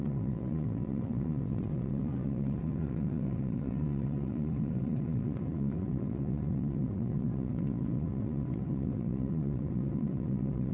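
Steady roar of an airliner's turbofan engines and rushing air, heard inside the passenger cabin as the plane climbs after takeoff, with a faint steady tone under it.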